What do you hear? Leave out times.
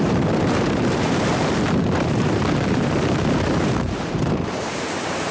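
Skydiving freefall: rushing wind buffeting a helmet-mounted camera's microphone, a loud steady roar of noise.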